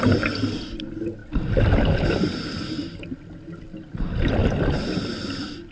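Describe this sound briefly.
Underwater water noise on the camera.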